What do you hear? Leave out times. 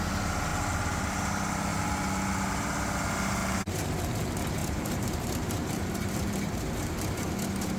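Tractor diesel engine running steadily at working speed, driving a silage bagger, mixed with the clatter of the bagger's machinery as chopped corn silage is fed into it from a forage wagon.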